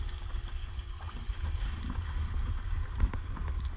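Wind buffeting the microphone: a loud, gusting low rumble, with a faint steady hum underneath.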